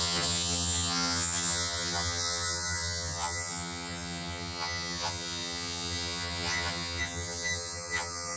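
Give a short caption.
K3 E99 toy quadcopter's small electric motors and propellers whining in flight, the pitch rising and falling as it manoeuvres, getting quieter as it flies away.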